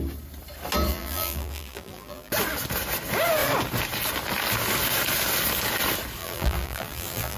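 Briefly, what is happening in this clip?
Camping gear being handled in a pickup truck bed: fabric and bedding rustling, with scattered knocks and clicks of things being moved and set down.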